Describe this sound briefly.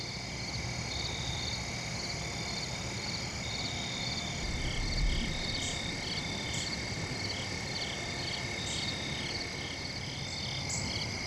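Evening insect chorus: crickets trilling steadily, with a repeating pulsed chirp running over the trill.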